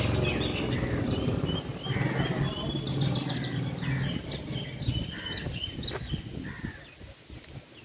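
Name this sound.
birds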